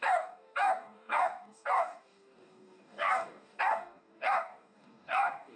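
A dog barking in a run of short, sharp barks about two a second: five barks, a pause of about a second, then five more.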